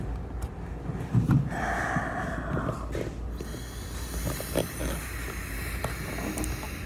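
Air sucked by mouth through a plastic straw into a jar-and-lid homemade vacuum: a short rushing draw, then a longer hissing one. The suction is picking up no red pepper into the jar.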